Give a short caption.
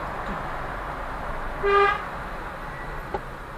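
Car horn honking.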